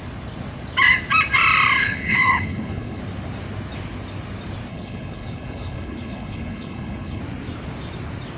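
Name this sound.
rooster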